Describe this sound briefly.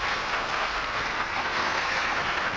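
Audience applauding.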